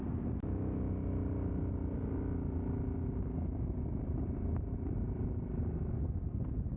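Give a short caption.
Motorcycle engine running on the move.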